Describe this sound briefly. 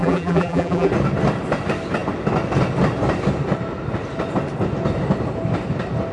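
Electric commuter trains passing a railway level crossing, wheels clacking over the rail joints. One train goes by.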